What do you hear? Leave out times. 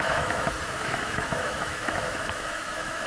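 Bicycle riding noise heard from the rider's own bike on an asphalt road: a steady rushing hiss of tyres and air, with scattered light clicks and knocks.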